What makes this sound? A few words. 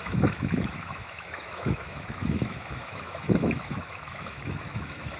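wind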